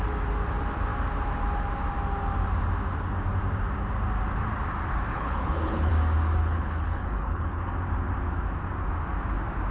Südviertel, Essen, Deutschland - essen, A40, city highway tunnel
At the highway A40 that runs though the city and here into a tunnel. The sound of traffic passing by on a mild windy and sunny spring evening.
An der Autobagn A 40 die durch die Stadt und hier in einen Tunnel führt. Der Klang des vorbeirauschenden Verkehrs an einem leicht windigem, sonnigem Frühlingsabend.
Projekt - Stadtklang//: Hörorte - topographic field recordings and social ambiences
Germany, 12 April